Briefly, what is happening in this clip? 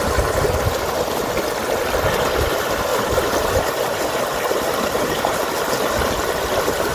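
Small stream of muddy runoff rushing and splashing down little cascades in an eroded dirt gully: a steady rush of water.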